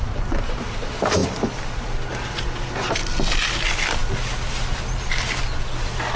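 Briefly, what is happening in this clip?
Plastic wrapping crinkling in short bursts as the folded handle of a new Honda HRN216 lawnmower is lifted and moved.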